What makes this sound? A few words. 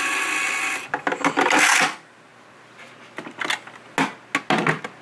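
rotary phone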